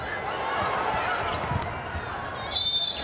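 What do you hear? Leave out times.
Volleyball rally on a hardwood court: sneakers squeak.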